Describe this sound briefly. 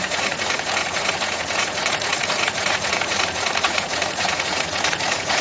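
Gauge 1 live-steam LMS Duchess locomotive with twin cylinders running under steam, a rapid, even run of exhaust beats over a steady hiss.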